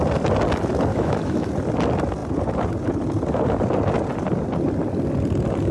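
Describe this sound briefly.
A group of cruiser motorcycles running at motorway speed, heard from one of the bikes, with heavy wind buffeting on the microphone. The noise is steady, with short gusts throughout.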